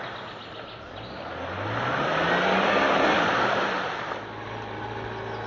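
4x4's engine revving up as its wheels churn through a muddy puddle, with a loud rush of splashing mud and water loudest about three seconds in. After about four seconds the splashing stops abruptly and an engine runs steadily.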